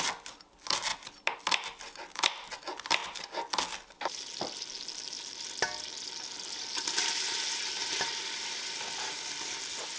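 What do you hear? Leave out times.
A chef's knife chops sliced leeks on a cutting board in quick, steady strokes.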